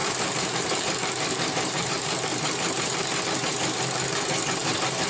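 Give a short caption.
CNY portable computerized embroidery machine, running with its outer casing off, stitching steadily: a fast, even chatter of needle strokes over the hum of its motor.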